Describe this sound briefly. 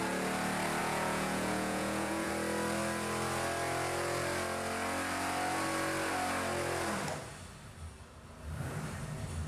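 421 cubic-inch small-block Chevy V8 running hard on an engine dyno.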